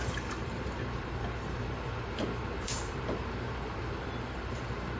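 A long-handled spoon stirring thick mutton stew in an aluminium pressure-cooker pot: soft scrapes and squelches, with one sharp tap against the pot nearly three seconds in. A steady low hum runs underneath.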